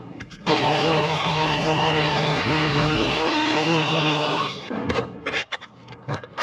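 A power tool starts suddenly and runs loudly and steadily for about four seconds, with its pitch wavering a little under load, then winds down. After it stops there are scattered knocks and scrapes.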